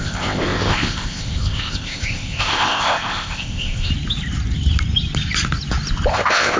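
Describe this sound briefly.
Water sloshing and splashing around legs wading through shallow water.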